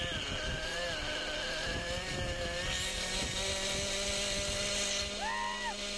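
Small glow-fuel (nitro) engine of an RC helicopter running on the ground, smoking, with its pitch wavering up and down as the throttle moves; a steadier low tone joins it about halfway through.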